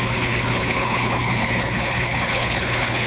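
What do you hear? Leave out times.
Diesel engine of a C3 concrete mixer pump running steadily.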